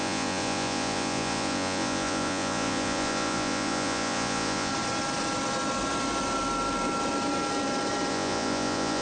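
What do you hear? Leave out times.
Hanshin RCH-7 rotary screw air compressor with its Rotorcomp screw airend and electric motor running: a loud, steady mechanical noise with a held high whine.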